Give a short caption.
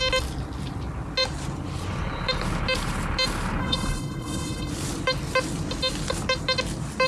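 Handheld metal detector giving many short, high beeps at an irregular rate.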